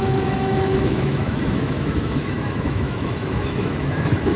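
Bandel–Naihati electric multiple-unit local train rolling past close by: a steady rumble of steel wheels on the rails, with a steady hum that dies away about a second in.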